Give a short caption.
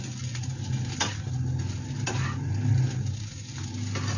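Metal spatula stirring and scraping sabudana khichdi (tapioca pearls with crushed peanuts) around a nonstick frying pan, with a light sizzle of oil and irregular taps of the spatula against the pan.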